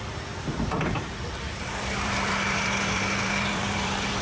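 Honda Amaze's 1.2-litre petrol four-cylinder engine running with a steady hum that gets a little louder from about one and a half seconds in. There is a sharp knock about half a second in.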